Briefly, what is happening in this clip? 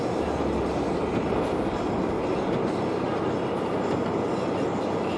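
Steady rumbling cabin noise of a car on a snow-covered road.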